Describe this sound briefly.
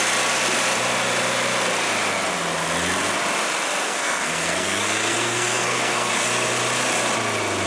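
Suzuki SJ off-roader's engine running steadily.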